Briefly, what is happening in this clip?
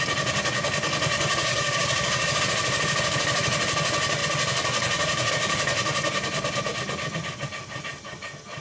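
A 2-inch scale Fowler traction engine's single cylinder running fast with rapid exhaust beats, on its test run after the piston rod gland was repacked and the small end bearing adjusted.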